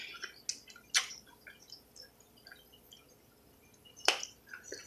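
Soft, wet clicks and smacks of someone eating close to the microphone, with a few sharper clicks about a second in and again after four seconds.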